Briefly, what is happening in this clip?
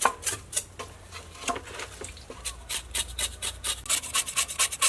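A pig's head being scraped clean in a steel basin.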